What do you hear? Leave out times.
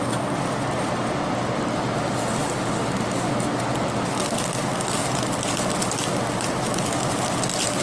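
Beef sizzling on a hot grill.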